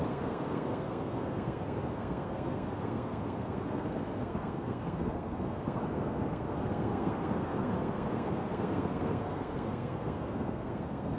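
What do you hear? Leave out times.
Steady rush of wind buffeting the microphone over tyre and road noise from a 2002 BMW E46 330Ci cruising, rising and falling a little with speed.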